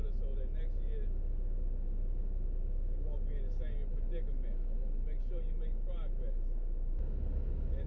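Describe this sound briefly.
Steady low rumble of engine and road noise inside a semi-truck's cab cruising at highway speed.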